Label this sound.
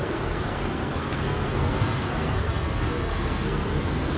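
traffic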